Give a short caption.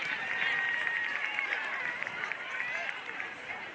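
Many overlapping voices of players and spectators at a youth soccer match, calling and shouting, with no single clear speaker.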